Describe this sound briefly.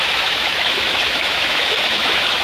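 Shallow river water rushing steadily over a stony riffle close by.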